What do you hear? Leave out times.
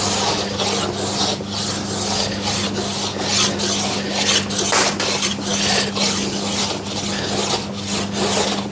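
Stanley No. 60½ low-angle block plane shaving wood, stroke after stroke.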